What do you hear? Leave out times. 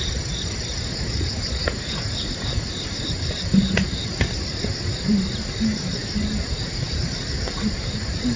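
Steady chorus of insects trilling, a continuous high-pitched pulsing buzz, with a few faint sharp ticks.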